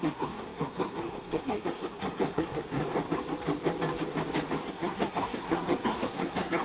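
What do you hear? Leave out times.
Steam locomotive NM25 working a train.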